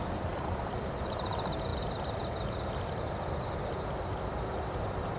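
Insects trilling in rapid, high, pulsed chirps over a steady high whine, above a steady low outdoor rumble.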